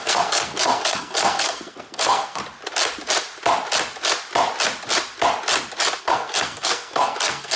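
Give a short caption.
Nerf Rival Hades pump-action, spring-powered blaster slam-firing: the pump is worked rapidly with the trigger held, each stroke ending in a sharp plastic clack as the spring releases a round.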